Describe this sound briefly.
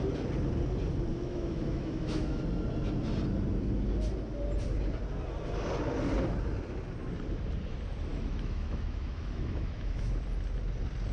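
Loud, close-up heavy traffic in a jam: the engines of a truck and the surrounding cars running, over a deep steady rumble.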